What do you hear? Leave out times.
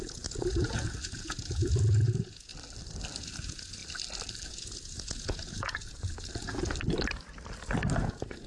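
Underwater water noise, low sloshing and gurgling, with scattered clicks and knocks from speared reef fish being handled on a metal fish stringer.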